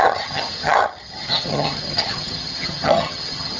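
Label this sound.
dog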